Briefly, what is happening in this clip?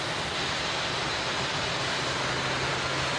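Airbus A380's jet engines in reverse thrust during the landing rollout on a wet runway.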